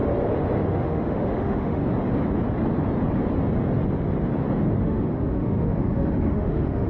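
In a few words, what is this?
wind noise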